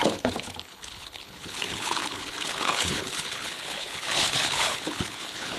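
White tissue paper rustling and crinkling as it is pulled and crumpled off a nonstick baking tin. A steady crackly rustle that grows louder about one and a half seconds in.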